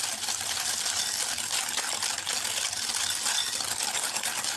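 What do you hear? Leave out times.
Wire whisk working softened butter in a glass bowl with small scattered taps and clicks.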